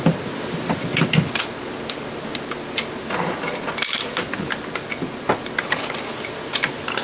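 Light, irregular clicks and taps of small steel parts being handled as a 1911 pistol's barrel bushing is fitted over the barrel at the front of the slide during reassembly, with a louder cluster of clicks about four seconds in.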